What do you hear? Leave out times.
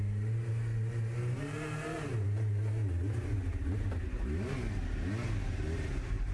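Sports motorcycle engine revving with its rear wheel spinning in soft dirt. The revs are held high.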